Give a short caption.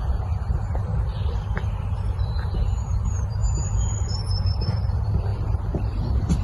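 Wild birds singing: many short, high whistled notes repeating throughout, over a steady low rumble.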